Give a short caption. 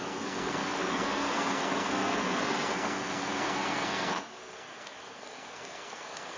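Mercedes-Benz coach's diesel engine labouring under load on a steep, rough grade, with a steady engine hum over loud mechanical noise.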